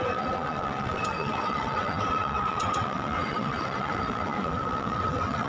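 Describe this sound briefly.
Steady rushing background noise with a constant high-pitched whine running through it, broken by a few faint clicks.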